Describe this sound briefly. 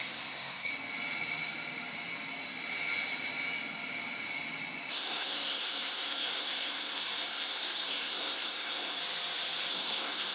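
Shop power tools running in a series of abrupt cuts, each a steady machine sound.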